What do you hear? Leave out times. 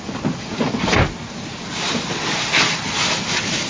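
Rustling and shuffling of a person moving about on a bed.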